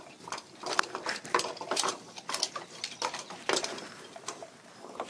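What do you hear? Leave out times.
Wooden dog marionette clattering on wooden deck boards, its jointed wooden legs and feet knocking and tapping in quick, irregular clicks as it is worked on its strings.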